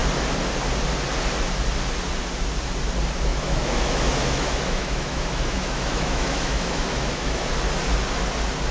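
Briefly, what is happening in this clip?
Steady rush of wind and sea water streaming past a cruise ship's hull, heard from a balcony, with slow swells in loudness and a deep rumble underneath.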